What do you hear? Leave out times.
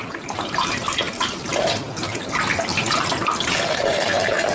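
Kitchen tap running steadily into a plastic tub of guavas in a stainless steel sink, the water splashing as hands rub the fruit under the stream.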